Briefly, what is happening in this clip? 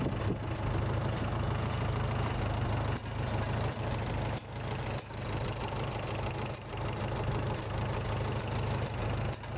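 A 1954 Farmall Super M-TA tractor's four-cylinder engine starting.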